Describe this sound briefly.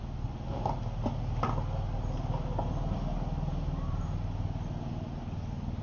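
Scattered clicks and knocks of a motorcycle stator coil assembly and its wiring being handled and fitted.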